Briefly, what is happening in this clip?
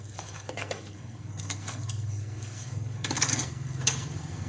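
A metal spoon clicking and scraping against containers as sugar is scooped out and tipped into a blender jar: scattered light clicks and a short rough scrape, over a steady low hum.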